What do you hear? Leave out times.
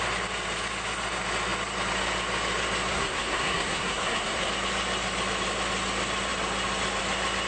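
Sawmill bandsaw machinery running steadily.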